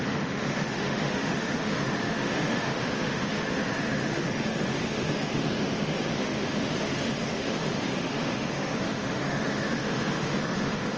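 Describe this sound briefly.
Steady engine drone of a sightseeing aircraft in flight, heard from inside the cabin, with a thin steady high whine over it.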